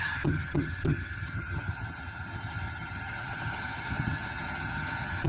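A white PVC drain fitting knocked sharply three times in quick succession about half a second in, and once more near the end, to shake out the debris clogging it. The rooftop unit runs in the background as a steady mechanical drone with a fixed tone.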